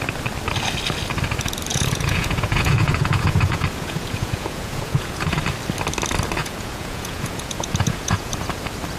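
Spinning fishing reel being handled and wound in short spells, a rapid fine clicking that comes and goes several times, with a few sharper single knocks.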